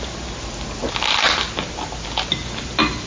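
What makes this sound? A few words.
eating toast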